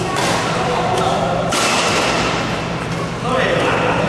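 Badminton play in an indoor hall: sharp hits, typical of rackets striking a shuttlecock, about half a second in and again near the two-second mark, over voices in the background.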